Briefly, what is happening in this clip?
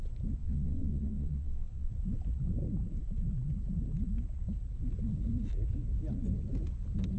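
Wind buffeting the microphone of a boat-mounted camera: a loud low rumble that keeps swelling and dipping, with a faint thin high tone running steadily underneath.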